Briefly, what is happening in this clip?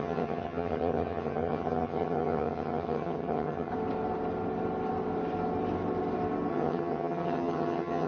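Energreen ILF S1500 self-propelled mower running steadily at working speed: a constant engine and hydraulic drone carrying several steady tones, its level even throughout.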